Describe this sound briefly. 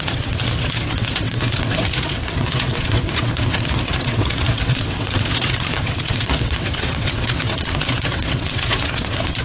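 Wood fire burning in an open fireplace grate, its birch and split logs crackling with many small irregular pops and snaps throughout.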